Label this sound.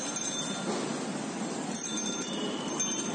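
rickshaw bell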